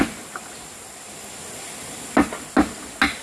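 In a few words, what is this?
wood strikes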